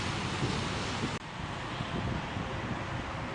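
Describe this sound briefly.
Town-centre road traffic on wet roads: double-decker buses and cars driving past, with tyre hiss and engine rumble. The sound jumps abruptly several times where short clips are cut together.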